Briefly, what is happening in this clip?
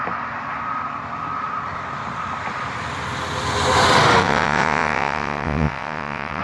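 Highway traffic: cars and trucks pass one after another, each swelling and fading.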